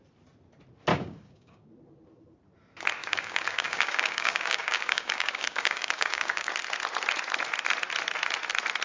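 A door shuts with a single thud about half a second in. From about two and a half seconds in, a theatre audience applauds steadily.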